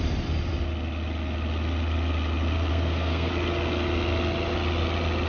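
Leitner LH500 tracked snow groomer's diesel engine running steadily as the machine pushes chopped maize silage up the silage pile, with a strong, even low drone.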